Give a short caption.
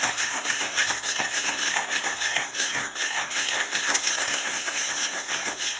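Ice rattling hard in a Boston shaker (metal tin capped with a mixing glass) as a cocktail is shaken.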